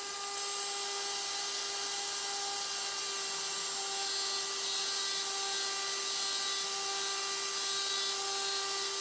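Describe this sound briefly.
The router spindle of a MillRight Power Route CNC, spinning a Datron single-flute end mill at about 24,000 RPM, gives a steady high whine as it mills a pocket in aluminium.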